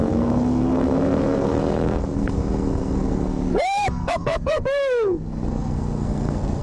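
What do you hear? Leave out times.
Harley-Davidson Street Glide's Milwaukee-Eight 135 V-twin under hard acceleration.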